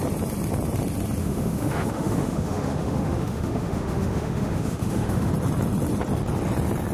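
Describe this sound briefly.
Wind buffeting the microphone over a motor scooter's engine running steadily while riding along.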